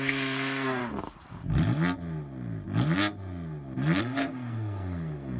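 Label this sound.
car engine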